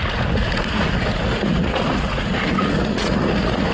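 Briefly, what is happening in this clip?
Mountain bike riding fast down a dirt forest trail.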